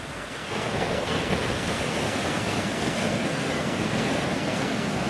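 Sea surf breaking and washing up a shingle beach: a steady rush that grows louder about half a second in and stays loud.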